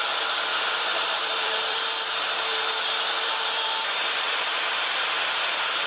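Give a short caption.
Compact router with a 5 mm bit running at steady speed in a mortising jig, cutting a domino mortise in hardwood.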